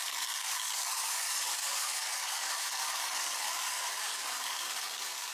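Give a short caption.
Postwar Marx electric toy train locomotive running around a loop of tinplate track.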